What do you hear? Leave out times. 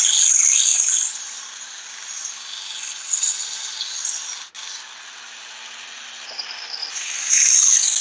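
Small 1x30 belt sander running with a faint steady hum while the edge of a dull Victorinox boning knife is drawn across the abrasive belt. The grinding hiss of steel on the belt comes in passes.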